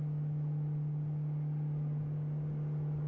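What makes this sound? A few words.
motorboat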